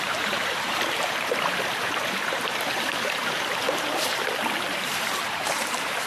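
Shallow river water flowing and trickling steadily, with a few faint ticks.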